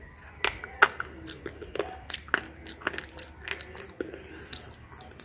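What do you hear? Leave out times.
Slate pencil sticks being bitten and chewed close to the mouth, making many irregular sharp crunches throughout.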